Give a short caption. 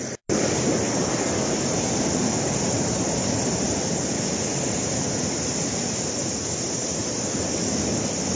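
Steady sea and wind noise at the shore.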